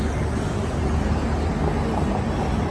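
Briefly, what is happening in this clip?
Steady city street ambience: road traffic running alongside, with the indistinct voices of passing pedestrians.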